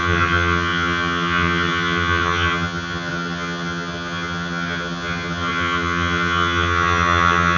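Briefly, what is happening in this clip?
Dirt bike engines running at low revs, mostly idling, with a couple of slow, gentle rises in revs.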